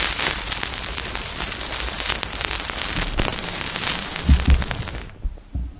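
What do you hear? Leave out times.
Record surface noise between songs.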